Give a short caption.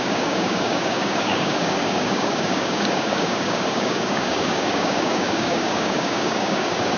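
Steady rushing of a stream running over rocks.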